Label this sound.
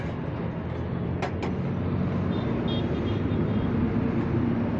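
traffic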